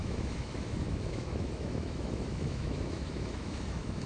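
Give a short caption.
Steady wind buffeting the microphone over choppy sea water, with a coast guard patrol boat's engine running under it as the boat manoeuvres.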